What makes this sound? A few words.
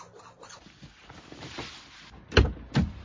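toothbrush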